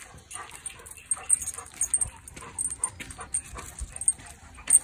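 Labrador panting as it pulls on the leash, with the metal chain leash clinking in many short irregular clicks and one sharper clink near the end.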